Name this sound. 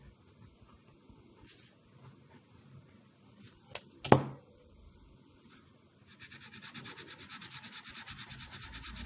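coloured pencil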